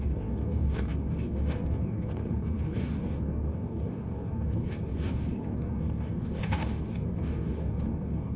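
A plastic fork scraping and picking at salad in a plastic takeout container, a handful of short scrapes and clicks, over a steady low rumble inside a parked car's cabin.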